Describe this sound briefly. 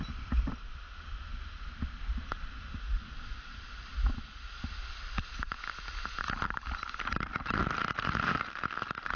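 Waterfall rushing close by during an abseil, with short knocks and low rumbling on the action-camera microphone.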